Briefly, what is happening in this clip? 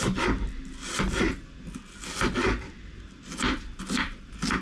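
Kitchen knife chopping an onion on a wooden cutting board.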